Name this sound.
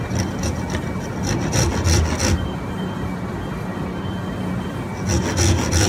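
hand saw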